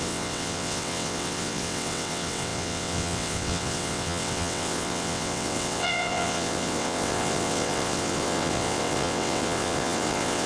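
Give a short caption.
Railway train noise: a steady rushing sound.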